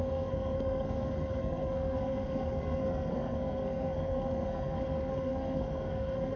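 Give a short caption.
Steady running noise of a train moving along the track, heard from inside the leading cab: a constant low rumble with a steady hum over it and a few faint clicks.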